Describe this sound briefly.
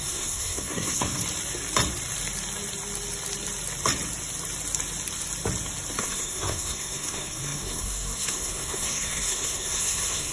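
Chopped bell peppers, onion and tomato sizzling steadily as they fry in a pot, with scattered light knocks of a wooden spoon against the pot as the vegetables are stirred.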